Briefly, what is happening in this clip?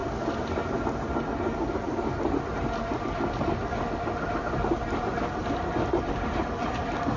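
Manx Electric Railway electric tram running on its rails, heard on board: steady rumble and a faint whine, with occasional wheel clicks over the track.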